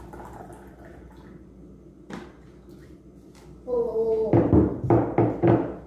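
Coffee being poured from a vacuum thermos into a small porcelain cup, a faint trickle in the first second or so. About four seconds in comes a short pitched sound, then a run of loud knocks and bumps, the loudest sounds here, as the thermos and cups are handled on the table.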